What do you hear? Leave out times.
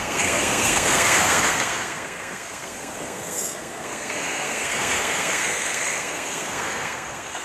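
Small surf breaking and washing up over the sand in repeated swells.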